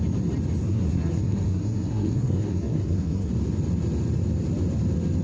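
Airliner cabin noise in flight: a steady, loud low rumble of engines and airflow with no breaks, and a faint thin high tone over it.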